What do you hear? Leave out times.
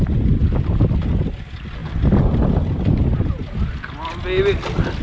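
Wind buffeting the microphone in an open boat on choppy lake water, a heavy, uneven rumble with waves lapping at the hull.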